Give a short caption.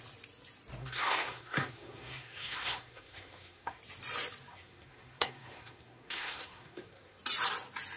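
A metal spatula stirring chicken pieces through thick gravy in a metal pan. It scrapes repeatedly across the pan, and now and then gives a sharp clink against it.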